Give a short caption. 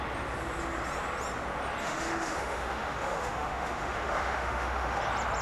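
Outdoor background noise, a steady even rush, with a small bird calling over it.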